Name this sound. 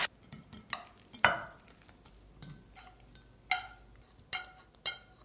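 kitchenware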